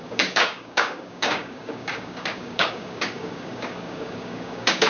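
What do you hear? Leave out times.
Air hockey puck clacking sharply off the players' plastic mallets and the table rails in a fast, irregular rally.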